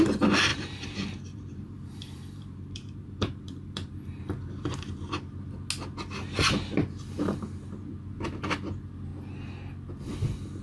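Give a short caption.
Hands handling a small circuit board and working the stiff legs of a replacement SB3100 diode into its holes: irregular scraping, rubbing and small clicks.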